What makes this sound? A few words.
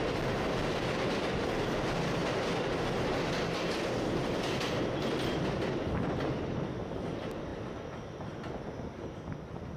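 subway train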